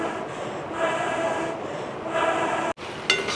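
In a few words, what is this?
blowpipe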